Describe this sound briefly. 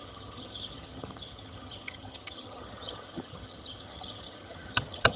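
Steel hammer striking a large nail into a wooden log.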